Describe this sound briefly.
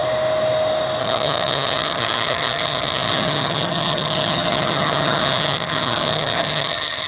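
Boeing 757-300's Rolls-Royce RB211 turbofans running at low power with a steady high whine over a jet rumble.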